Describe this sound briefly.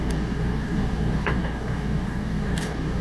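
A steady low motor hum, with a few light clicks over it.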